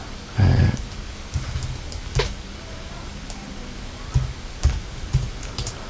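Computer keyboard keys clicking one at a time as a password is typed, a few separate keystrokes spread out. A brief, louder low sound comes about three quarters of a second in.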